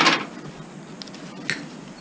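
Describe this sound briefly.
Hand cutters snipping connectors off computer wiring: sharp snips and clicks at irregular intervals.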